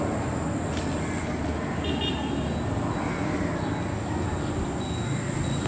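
Steady outdoor background noise with no clear single source, and a brief faint high-pitched tone about two seconds in.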